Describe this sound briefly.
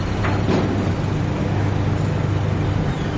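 Steady low engine drone of a tractor hauling a loaded sugar cane trailer, with a few brief sharp clanks.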